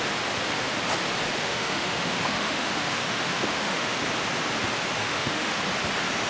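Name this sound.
stream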